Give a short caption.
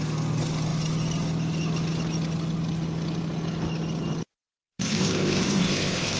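Diesel engine of a K9 Vajra tracked self-propelled howitzer running as it drives over rough ground.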